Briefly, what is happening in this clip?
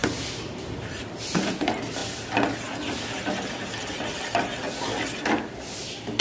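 Metal spoon stirring thick payesh (milk and rice pudding) in a metal pot, scraping and clinking against the pot's sides and bottom in irregular strokes.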